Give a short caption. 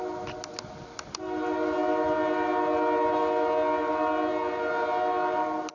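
Air horn of an MLW FPA diesel cab locomotive sounding one long chord of several notes.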